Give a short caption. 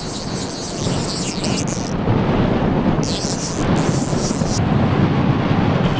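Wind buffeting the microphone.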